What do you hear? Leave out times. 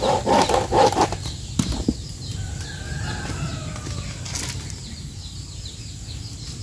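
Fire in a cinder-block rocket stove burning green leaves and fresh branches, with scattered sharp cracks and pops.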